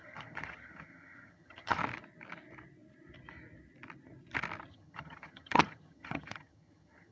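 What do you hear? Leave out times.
A dry, dusty, concrete-like chunk crunching and crumbling in bare hands, with gritty crumbs and dust pouring and trickling down. The crunches come irregularly.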